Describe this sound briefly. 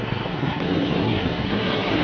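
Wind buffeting the microphone on a moving motorbike, with engine and road noise underneath as a steady, even rush.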